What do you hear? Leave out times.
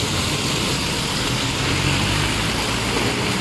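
Heavy rain pouring steadily, with vehicles driving past on the flooded-wet road.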